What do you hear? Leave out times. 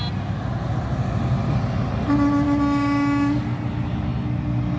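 Semi-truck tractors rumbling past in a convoy while drivers sound their air horns.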